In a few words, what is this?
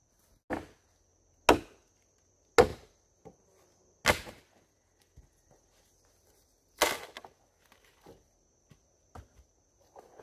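chopping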